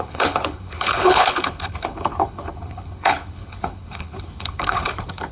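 Scissors cutting a clear plastic toy tray: irregular snips, crinkling plastic and small clicks, with the sharpest click about halfway through.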